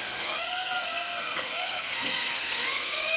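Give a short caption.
DeWalt cordless drill boring a pilot hole into a fiberglass boat transom. After a brief trigger blip.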